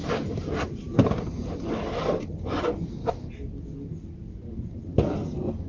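Handling noise from a Makita cordless hammer drill being picked up off a table and turned over in the hands: irregular rubs and light knocks of its plastic housing, the sharpest about a second in and again near the end.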